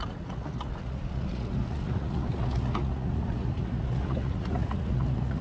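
Car driving along a rutted dirt track, heard from inside the car: a steady low rumble of engine and tyres, with scattered short knocks and rattles from the bumps.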